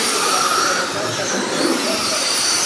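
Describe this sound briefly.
Several RC dirt oval race cars lapping a clay track: a steady mix of motor whine at several pitches that drift up and down, over a hiss of tyres on dirt.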